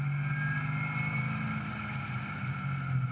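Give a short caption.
Caterham 420R's 2.0-litre four-cylinder engine driven hard on a race track, revs climbing and falling repeatedly through gear changes and braking, with wind rushing past the open car.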